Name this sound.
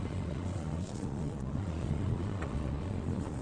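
excavator engine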